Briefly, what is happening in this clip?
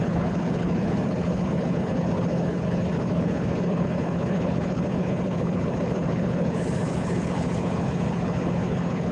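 Covered grain hopper cars of a freight train rolling slowly past on the next track, beside an idling diesel locomotive, with a continuous rail rumble.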